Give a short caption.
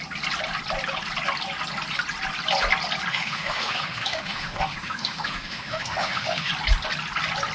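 Water trickling and dripping steadily as the creek drains through an unclogged culvert.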